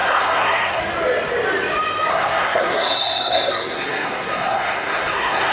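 Many overlapping voices of coaches and spectators shouting in a large, echoing sports hall during a wrestling bout, with a brief high steady tone about two and a half seconds in.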